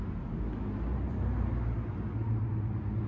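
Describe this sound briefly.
Triumph Scrambler 900's parallel-twin engine idling steadily, with two short throttle blips.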